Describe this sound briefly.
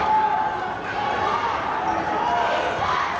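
Basketball game in a large arena: a ball bouncing on the hardwood court amid a steady din of crowd voices and shouts.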